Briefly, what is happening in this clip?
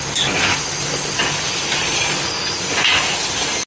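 A metal spoon scraping and knocking against a steel kadai as diced potatoes are stirred: a few short scrapes.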